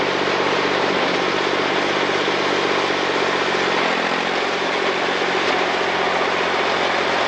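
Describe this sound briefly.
Massey Ferguson crawler loader's engine running steadily at working revs.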